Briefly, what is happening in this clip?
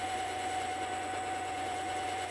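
Passenger train standing at the platform with its machinery running.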